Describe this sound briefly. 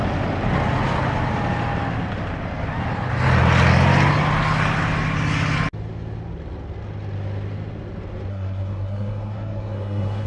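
A T-72 tank's V12 diesel running as it drives through sand, with a squeal that wavers up and down.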